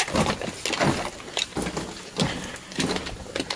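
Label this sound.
footsteps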